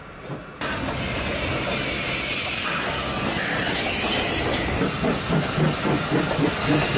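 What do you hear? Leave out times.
Steam locomotives hauling a passenger train: exhaust chuffing, steam hissing and wheels clacking over rail joints. The sound comes in several short takes that start and stop abruptly.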